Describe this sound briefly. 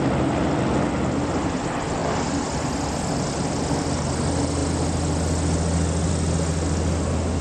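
Griffon 12000TD hovercraft 'Solent Flyer' running on its lift fans and twin ducted propellers: a steady low drone with a hiss of spray.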